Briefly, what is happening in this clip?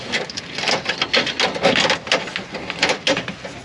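Hands working a diesel heater fuel line and its hose clamps into place: irregular clicks, knocks and rubbing of hose and metal fittings.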